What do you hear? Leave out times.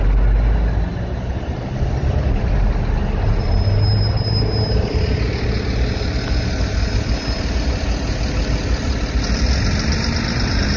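Road vehicle noise: a steady low rumble of motor traffic.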